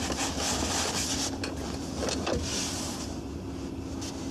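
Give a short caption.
Handling noises from the rear centre armrest of a Skoda Octavia II as it is folded down and its storage lid opened: rubbing and rustling of the trim, with a few short knocks and clicks.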